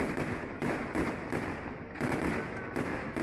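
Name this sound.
fireworks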